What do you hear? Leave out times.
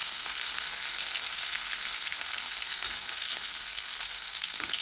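Halloumi cheese slices frying in butter in a frying pan.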